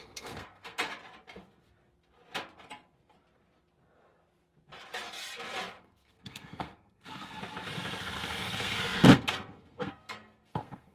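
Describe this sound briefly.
Rigid metal dryer vent duct rattling and scraping as an elbow is twisted into place.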